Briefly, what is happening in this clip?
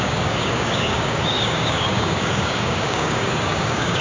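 Outdoor countryside ambience: a steady high insect drone with scattered short bird chirps.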